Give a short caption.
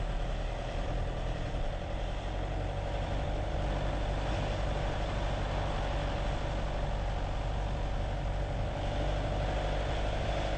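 A car being driven: steady engine and road rumble.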